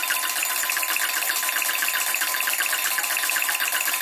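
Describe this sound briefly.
PM Research #3 flame licker vacuum engine running and belt-driving a homemade four-stamp gold battery stamper: a rapid, even clatter of the engine and the dropping stamps that keeps up steadily.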